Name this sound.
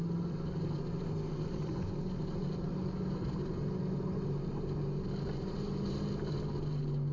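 car engine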